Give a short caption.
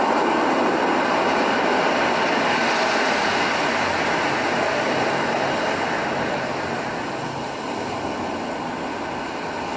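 HP 15s-du1014tu laptop's built-in speakers playing a nature video's soundtrack: a steady rushing sound with faint held tones, thin in the bass.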